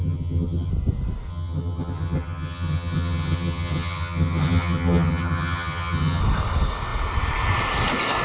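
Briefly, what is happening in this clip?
Xicoy X-45 model gas turbine of a radio-controlled jet whining as the plane flies past.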